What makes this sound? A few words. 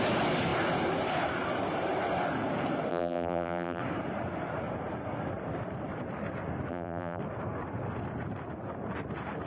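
jet aircraft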